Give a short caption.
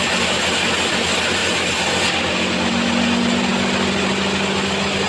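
Homemade band sawmill running, its blade ripping lengthwise through a sengon (albasia) log.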